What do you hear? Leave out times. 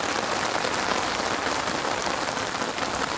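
Steady rain falling on open water: an even, unbroken hiss of countless drops splashing on the surface.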